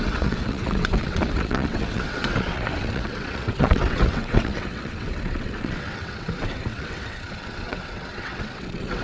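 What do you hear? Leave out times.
Santa Cruz Bronson mountain bike riding down a rough, rocky trail. Its frame, chain and tyres clatter with frequent knocks over a constant rush of wind and rolling noise.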